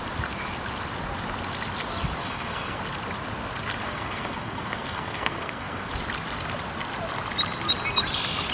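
Calm-lake ambience: a faint, steady watery hiss, with a few short high chirps near the start and again near the end.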